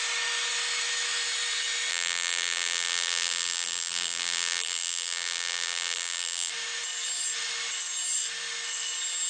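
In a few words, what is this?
angle grinder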